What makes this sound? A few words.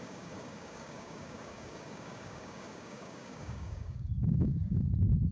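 stream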